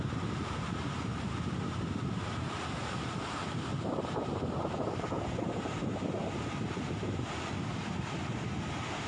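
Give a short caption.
Steady rushing of a large waterfall in full flood, with wind buffeting the microphone.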